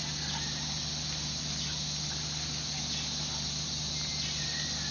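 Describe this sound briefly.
Rainforest insects droning steadily on a high note.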